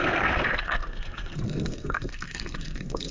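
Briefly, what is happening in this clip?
Water heard through an underwater camera during a freedive: muffled bubbling with scattered sharp clicks and knocks.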